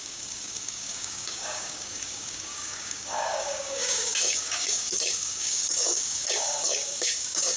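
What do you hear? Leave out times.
Perforated steel spoon stirring and scraping a crumbly chana dal filling in a hot pan, with quick metal-on-metal clinks over a steady high sizzle of the frying filling.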